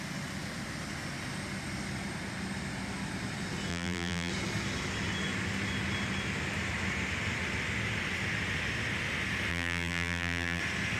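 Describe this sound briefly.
Fire engine's diesel engine running steadily.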